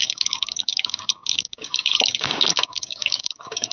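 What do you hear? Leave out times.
Rapid, irregular crackling and ticking as mustard oil is poured into an aluminium kadai and starts heating over a wood-fired stove.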